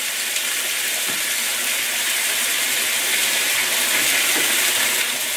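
Vegetables and sweet-and-sour sauce ingredients sizzling steadily in a hot wok, with a few faint ticks.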